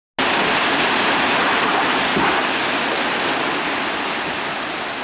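Waterfall and fast river water rushing steadily. The sound cuts in suddenly about half a second in and slowly grows quieter.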